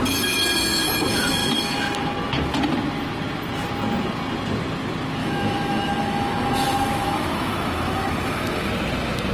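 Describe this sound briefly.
Munich low-floor tram rolling through an intersection, its steel wheels squealing on the rails in a high, steady tone with several overtones.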